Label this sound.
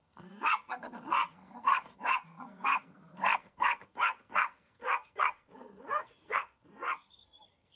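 dog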